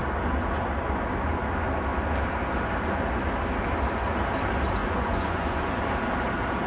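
Loaded steel-coil freight wagons rolling past in a steady low rumble. A few short bird chirps come through about halfway.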